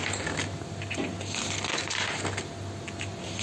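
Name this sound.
book pages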